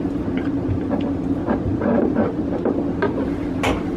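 Metal spoon clinking and scraping against a glass dish as soft homemade butter is pressed into it: a string of light, irregular clicks, with a sharper clink near the end.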